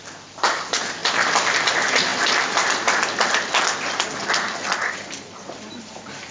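Audience clapping for a graduate, starting about half a second in and dying away after about five seconds.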